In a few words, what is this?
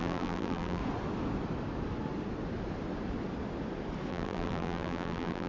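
ocean waves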